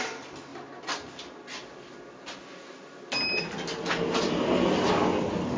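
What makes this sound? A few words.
elevator door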